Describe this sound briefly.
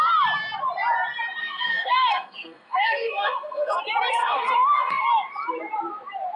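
Children's voices at play, calling out and chattering without a break.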